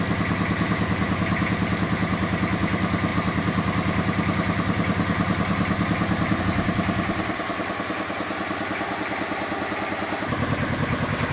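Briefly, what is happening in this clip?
A small engine running steadily, a low even hum.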